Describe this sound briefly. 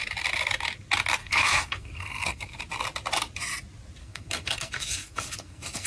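Scissors trimming paper.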